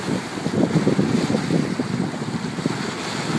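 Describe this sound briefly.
Waves splashing and washing in from choppy open water, mixed with wind buffeting the microphone.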